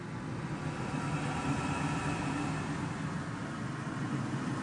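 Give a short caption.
A steady mechanical drone.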